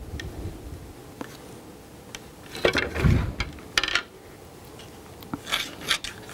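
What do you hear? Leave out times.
Yellow marking pencil scratching lines onto a bowling ball's surface along a plastic layout ruler, in short irregular strokes, with the ruler clicking and rubbing against the ball.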